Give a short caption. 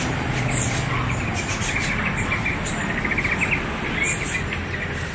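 Many small caged songbirds chirping together: a dense flurry of short, high, overlapping chirps over a steady low background hum.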